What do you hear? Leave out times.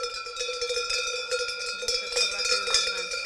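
Large cowbell-type metal bells worn by a costumed mummer, clanging and ringing continuously with repeated strikes as the wearer moves.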